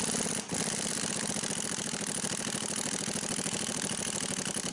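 Pneumatic impact wrench hammering a rusty castle nut off a tie rod end stud, running almost without a break, with a brief pause about half a second in, then stopping sharply at the end.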